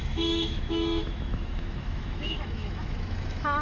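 Two short toots of a vehicle horn, a little over half a second apart, over the steady low road rumble inside a moving car.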